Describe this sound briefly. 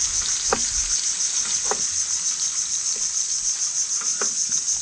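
Insect chorus: a steady, high, fast-pulsing buzz.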